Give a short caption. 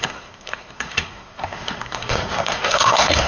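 Silver foil wrapping crinkling as hands unwrap it. Light paper rustling comes first.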